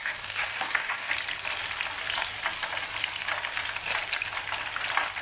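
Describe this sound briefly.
Breaded chicken katsu cutlets deep-frying in hot oil in a pan, a steady crackling sizzle from cutlets fried golden brown.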